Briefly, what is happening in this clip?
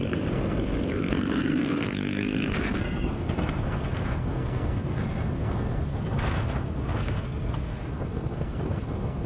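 Dirt bike engine running under way on a paved road, heard from the rider's own bike, its pitch rising and falling with the throttle several times.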